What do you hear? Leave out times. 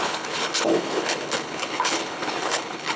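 Peony stems and blooms being handled.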